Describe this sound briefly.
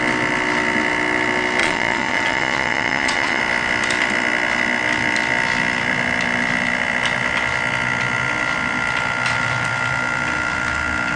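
Model train running on sectional track: a steady whine from the locomotive's electric motor over a fine, fast clicking and rattling of wheels on the rails.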